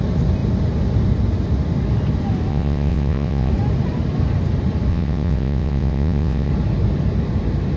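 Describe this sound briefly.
Cabin noise inside an Embraer E175 landing.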